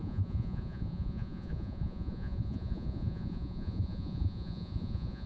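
A vehicle's engine pulling steadily up a steep mountain road, heard from inside the cabin as a low drone with road and wind hiss; it is working hard on the climb.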